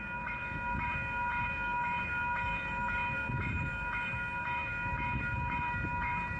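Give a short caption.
Railway level crossing warning bells ringing in a fast, even rhythm, signalling that a train is approaching and the crossing is closed. An uneven low rumble runs underneath.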